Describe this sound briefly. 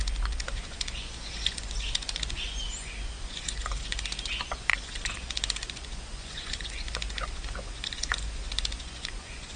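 Birds chirping and whistling in short, scattered calls, with a few sharp clicks and small splashes from a bird bathing in a stone bird bath. A low rumble runs underneath.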